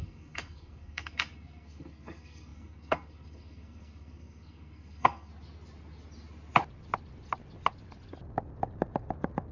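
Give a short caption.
Cleaver chopping on a wooden end-grain cutting board: scattered single knocks.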